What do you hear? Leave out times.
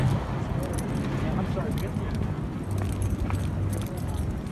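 Chatter of people standing in a long sidewalk queue, voices passing by as the recorder walks along the line, over a low steady hum.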